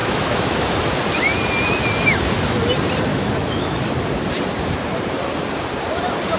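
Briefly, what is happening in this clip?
Surf of the Bay of Bengal breaking and washing up the sand, a steady rushing noise. Faint voices of people on the beach come through it now and then.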